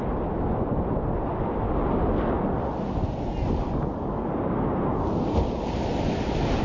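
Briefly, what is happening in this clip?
Rushing whitewater rapids churning around a kayak, heard up close with wind buffeting the microphone and bursts of hissing spray.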